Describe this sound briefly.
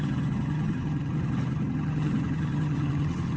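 An engine idling steadily.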